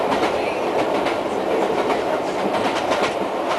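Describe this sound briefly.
A railway passenger coach running along the track, heard from inside the carriage as a steady rumble.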